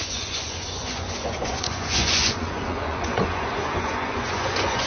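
Thin plastic foam packing sheet rustling as it is pulled off a boxed steering wheel, with one louder rustle about two seconds in and a light knock a little after.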